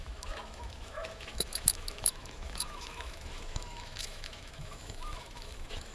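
Bicycle ridden over a dirt and gravel track: tyres crunching and the bike rattling, with many irregular sharp clicks.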